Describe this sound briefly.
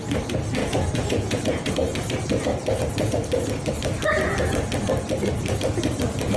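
A cat pawing and scrabbling at crinkly plastic packing inside a school backpack: a continuous crackling rustle of plastic.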